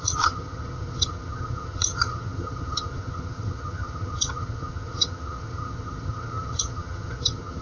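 About ten faint computer mouse clicks at irregular intervals, over near-silent room tone.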